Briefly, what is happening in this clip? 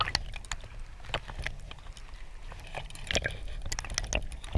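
Underwater sound of a speargun being handled and reloaded.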